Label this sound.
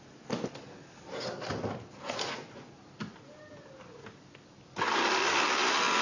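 jigsaw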